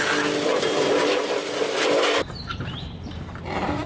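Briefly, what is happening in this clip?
High-pressure washer spraying water onto plastic air-conditioner parts: a steady pump hum with the hiss of the spray, in three spells that stop abruptly. In the pauses between them there are light knocks and clatter as the parts are handled.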